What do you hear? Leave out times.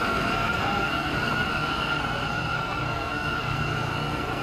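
New York City subway J train in the Bowery station: a steady rumble of wheels on rails.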